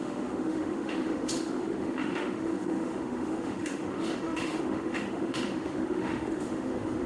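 Metal spoon clinking and scraping against a bowl as it stirs and scoops instant noodles: a dozen or so short, irregular clicks over a steady low background hum.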